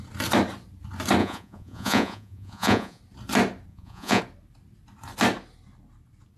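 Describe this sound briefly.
Kitchen prep sounds: rustling and clattering as ingredients go into a stainless steel pot.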